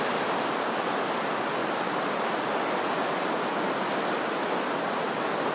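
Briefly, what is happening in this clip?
Distant ocean surf breaking on rocks below a cliff.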